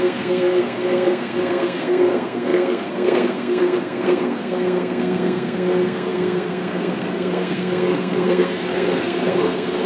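Grape destemmer-crusher running: its motor hums steadily with a constant pitch as the screw auger turns in the stainless hopper. Clusters of Marquette grapes are tipped in from a plastic lug.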